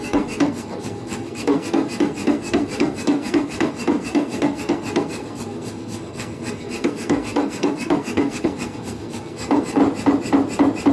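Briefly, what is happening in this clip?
Power hammer forging a red-hot steel bar.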